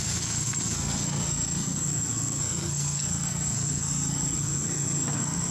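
Steady high-pitched insect buzz over a constant low hum, with a few faint clicks.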